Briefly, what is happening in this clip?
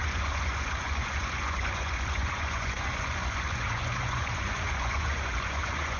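Shallow rocky stream running over stones in small cascades: a steady rushing and trickling of water with a low rumble under it.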